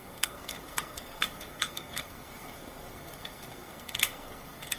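Small parts of a Singer sewing machine foot controller clicking and tapping as they are handled and fitted into the controller housing: about five sharp clicks in the first two seconds, then a louder click a little after four seconds and two light ones just before the end.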